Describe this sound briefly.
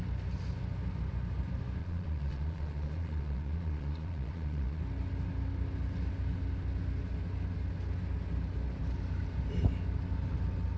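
A ship's engine running steadily, a constant low hum with a few faint knocks.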